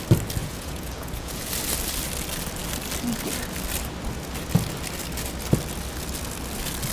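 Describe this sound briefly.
Steady rain hiss with the crinkle of a plastic food bag being handled, and a few sharp knocks of things set down on a table.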